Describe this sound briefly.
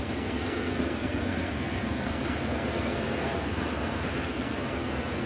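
Canadian Pacific diesel locomotives hauling a loaded coal train up a grade: a steady heavy engine rumble with the noise of the cars rolling on the rails.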